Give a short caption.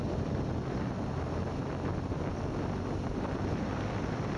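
Heavy wind rushing over the microphone of a motorcycle riding at steady speed on a gravel road, with the BMW R1200GS Adventure's boxer-twin engine running steadily underneath.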